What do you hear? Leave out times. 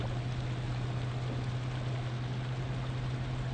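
V8 four-wheel drive wading slowly along a shallow rocky riverbed, its engine running with a steady low hum while water splashes and washes around the tyres.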